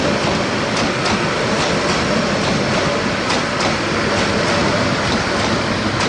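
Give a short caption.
Passenger coaches of an express train rolling past at speed: a steady loud rumble of steel wheels on rail, with rapid clickety-clack as the wheels cross the rail joints.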